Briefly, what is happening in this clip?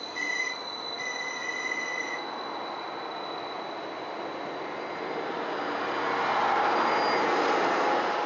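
Greater Anglia Class 755 Stadler FLIRT bi-mode unit, on its diesel power, running in along the platform.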